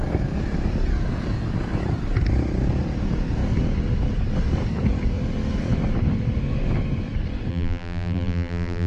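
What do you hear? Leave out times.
Honda dual-sport dirt bike's single-cylinder engine running continuously while riding a rough dirt trail, heard close up from a camera mounted on the bike.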